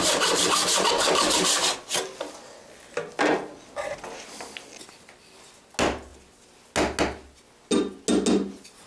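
Back saw in a wooden miter box crosscutting a 1-inch oak dowel, with quick, even back-and-forth strokes for about two and a half seconds until the cut is through. Afterwards, a few scattered knocks and clicks.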